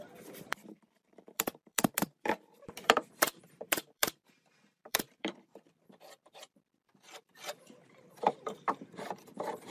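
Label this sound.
bandsaw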